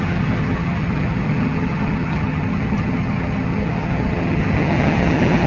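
A vehicle engine idling, a steady low hum that stops abruptly near the end.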